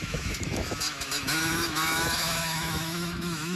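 Small two-stroke dirt bike engine running under way, settling into a steady buzzing note that rises and falls a few times near the end as the throttle is worked.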